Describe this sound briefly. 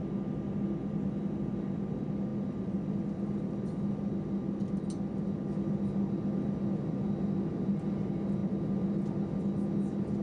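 Airbus A320 cabin noise while taxiing: the jet engines at idle give a steady hum with a low drone, with a few faint clicks.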